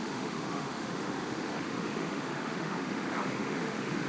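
Steady rumble of ocean surf breaking on a sandy beach.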